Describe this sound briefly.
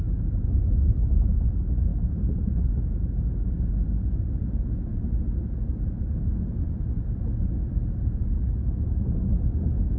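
Steady low road and tyre hum inside a moving car's cabin, driving on a highway.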